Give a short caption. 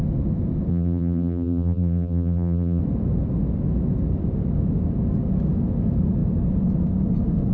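Airbus A220's Pratt & Whitney PW1500G geared turbofans heard inside the cabin: a steady low rumble.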